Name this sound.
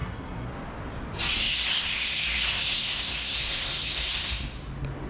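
air gun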